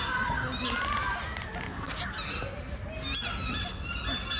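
Several waterfowl calling over one another in short pitched calls, with a single sharp click about two seconds in.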